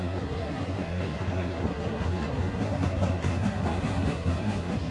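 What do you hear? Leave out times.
Intermodal freight train cars, double-stack containers and trailers on flatcars, rolling steadily past on the rails.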